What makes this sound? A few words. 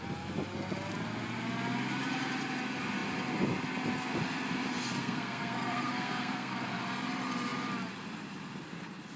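fire engine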